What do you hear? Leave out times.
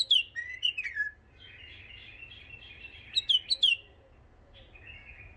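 White-eared bulbul singing.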